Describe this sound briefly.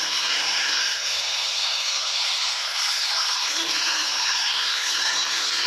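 Angle grinder cutting into the steel body of a crash-damaged car at the front pillar, throwing sparks.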